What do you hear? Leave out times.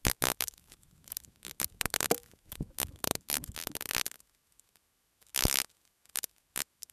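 A chisel being struck over and over, chopping out the waste between dovetails in a pine board.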